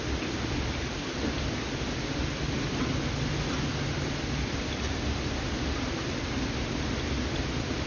Soundscapes > Nature
RAIN-Samsung Galaxy Smartphone Heavy, Rumbling Wind Nicholas Judy TDC
Heavy rain, rumbling wind.
nature, rain